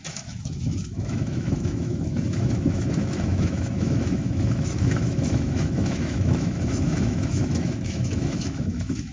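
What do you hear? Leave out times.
Car driving along a rough dirt track, heard from inside the cabin.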